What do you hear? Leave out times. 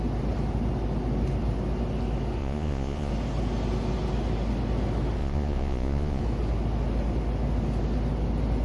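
Steady low drone inside a semi-truck's cab cruising at motorway speed: engine hum together with tyre and road noise on a wet road.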